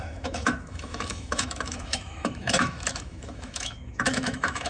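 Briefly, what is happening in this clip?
Hand tools clicking and clinking against metal car parts during a brake-pad change, in irregular sharp clicks.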